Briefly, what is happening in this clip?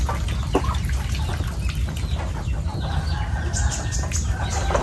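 Backyard flock of chickens clucking and calling, with three louder calls.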